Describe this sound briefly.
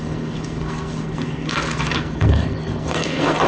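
Cardboard LEGO box and its packaging being handled, rustling and scraping.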